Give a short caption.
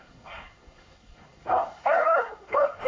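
Puppies yapping: strings of short, high barks in several bursts with brief pauses between them.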